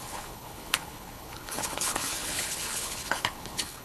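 A page of a thin picture book being turned by hand: a soft paper rustle about two seconds in, with a light tick before it and a few small ticks after it.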